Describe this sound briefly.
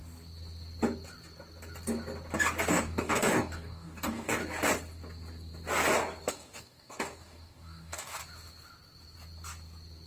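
Handling sounds of a break-top .22 revolver being reloaded with .22 long rifle cartridges.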